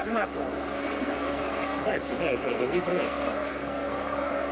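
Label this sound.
engine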